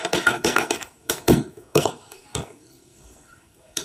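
Metal spoon clinking and scraping against a ceramic bowl while stirring a thick blended herb paste with olive oil: a run of irregular clicks, with a pause of about a second before the last few.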